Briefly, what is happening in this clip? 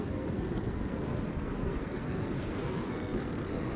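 Steady low rumble of breaking surf and wind on a beach.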